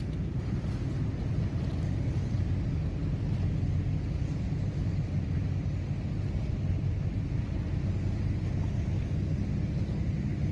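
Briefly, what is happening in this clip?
Steady low rumble of many motorboat engines running across the lake, mixed with wind buffeting the microphone.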